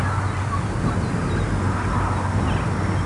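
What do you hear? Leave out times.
Distant Pacific National 81 class diesel-electric locomotives (EMD two-stroke V16s) approaching under power.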